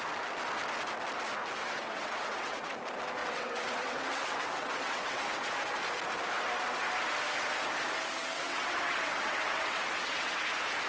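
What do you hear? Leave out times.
A motor vehicle travelling at speed: a loud, steady rush of wind and road noise, with a faint engine tone rising and falling underneath.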